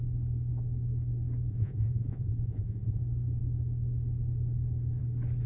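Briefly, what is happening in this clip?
A steady low hum.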